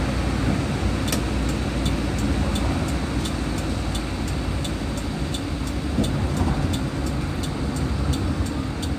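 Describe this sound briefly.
A vehicle driving along a road.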